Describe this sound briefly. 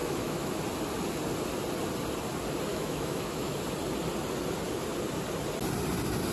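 Clear mountain river (the Radovna in Vintgar Gorge) rushing over stones.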